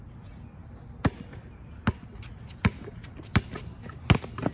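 Basketball being dribbled on a hard outdoor court: six sharp bounces, about one every three-quarters of a second, starting a second or so in, with the last two coming quicker near the end.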